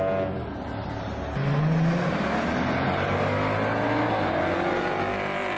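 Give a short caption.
Car engines accelerating hard.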